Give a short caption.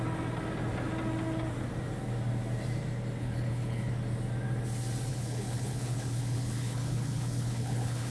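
Heavy machinery running with a steady low hum.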